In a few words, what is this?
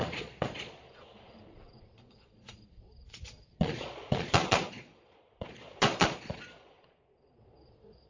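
handgun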